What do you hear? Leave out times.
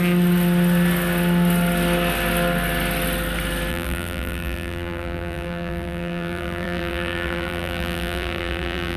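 Electric RC scale-model Bo 105 helicopter (Roban Superscale 800, Hacker 12S electric motor) in flight: a steady hum and whine from its rotors and electric drive.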